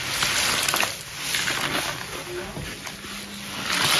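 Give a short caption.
Rubber-gloved hands squeezing and squishing thick wet Ajax cleanser paste.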